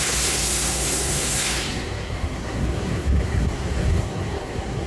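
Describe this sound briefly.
Machine-shop noise in a CNC turning shop.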